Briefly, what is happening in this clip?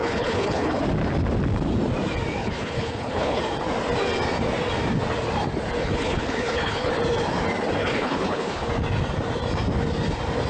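A fast BNSF intermodal freight train's double-stack container cars and trailers pass close by at speed: loud, steady rumble and clatter of wheels on the rails, with short high squeals from the wheels and the rush of wind off the cars.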